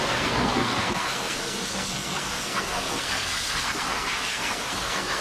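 High-velocity dog grooming dryer blowing a steady rush of air through its hose and nozzle into a doodle's thick curly coat.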